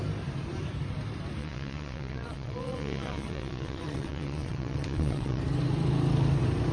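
Motorcycle engine running, with street traffic around, growing louder toward the end as the bike gets under way.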